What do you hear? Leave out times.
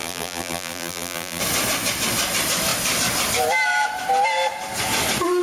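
Two steam locomotives exchanging whistles.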